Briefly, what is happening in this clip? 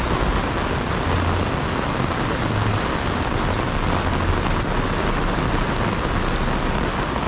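Heavy rain pouring down on a city street: a steady, dense hiss.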